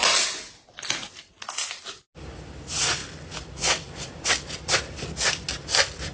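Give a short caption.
Slime being pressed and squished by hand. First come a few separate squelching presses on a clear jelly slime.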